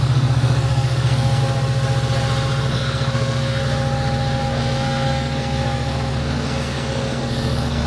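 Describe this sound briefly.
Coaster commuter train pulling out and passing, its F59PHI diesel-electric locomotive (EMD 12-cylinder 710 engine) running under power with a steady low drone.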